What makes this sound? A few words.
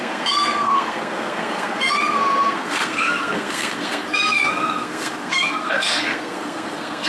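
cat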